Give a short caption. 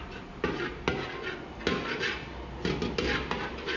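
Metal kitchen utensils clattering against pots and pans: a run of irregular sharp knocks and scrapes, about half a dozen.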